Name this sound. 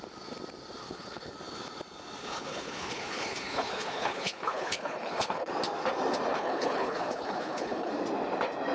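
steam train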